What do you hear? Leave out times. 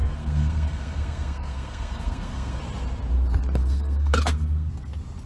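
Jeep Gladiator's engine running with a steady low rumble.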